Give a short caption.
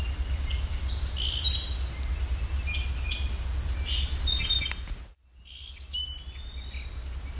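Several songbirds chirping and whistling over a steady low rumble.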